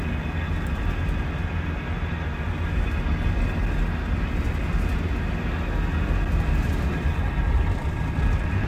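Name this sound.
bus engine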